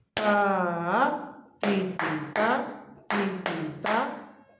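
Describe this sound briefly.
A man chanting rhythm-reading syllables, short 'ta' and 'ti' sounds on an even beat, each falling in pitch, reading out a 2/4 rhythm exercise.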